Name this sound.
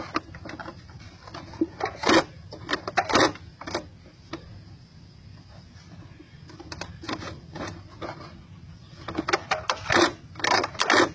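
plastic bottle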